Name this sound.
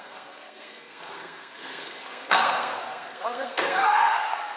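kick impact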